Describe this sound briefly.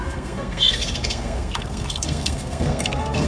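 Water trickling from a hand onto chopped dry straw in a metal tub, with birds chirping and squawking around it.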